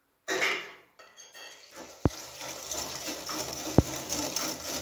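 Wire balloon whisk beating an egg into a butter, oil and sugar mixture in a glass mixing bowl. About two seconds in, a steady swishing starts, with an occasional sharp clink of the wires against the glass.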